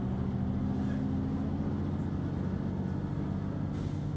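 Mercedes-Benz CapaCity articulated bus, its OM 457 hLA six-cylinder diesel idling while the bus stands still: a steady low hum with a few held tones.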